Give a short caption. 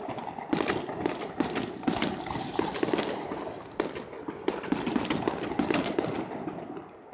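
Fireworks display going off in rapid volleys of sharp bangs and crackle. Each volley dies away before the next barrage starts.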